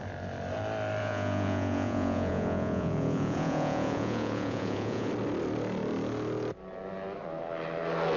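Racing motorcycle engine at high revs, passing at speed with its pitch falling as it goes by. The sound cuts off suddenly about six seconds in. Another racing motorcycle then comes up and passes, loudest near the end.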